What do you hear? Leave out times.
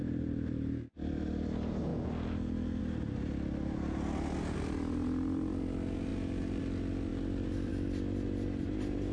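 Dirt bike engine running under throttle while riding, with the revs rising briefly a few times.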